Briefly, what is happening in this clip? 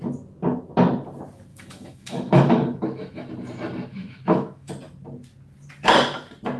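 Solid-wood shelf parts knocking and scraping against each other as a shelf board's tenons are worked into the mortises of the bookshelf legs by hand. The sound comes as several clusters of sharp wooden knocks.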